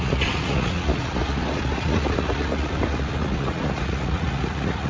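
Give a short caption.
Steady drone of a motorcycle ride: the engine running at an even cruising speed under road and wind noise.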